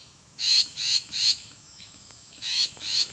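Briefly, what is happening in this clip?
Grey-backed shrike parents giving harsh scolding alarm calls in short runs of several notes, the sign of birds defending their nest of chicks.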